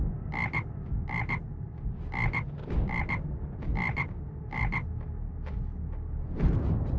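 Croaking calls, six of them, each two or three quick pulses, coming about once a second over a steady low rumble, which swells louder shortly before the end.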